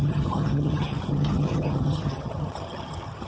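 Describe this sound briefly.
Wind buffeting the phone microphone in irregular low rumbling gusts, with brushing through tall grass as the person filming walks.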